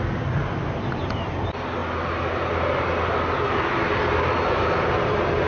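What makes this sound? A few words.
turboprop engine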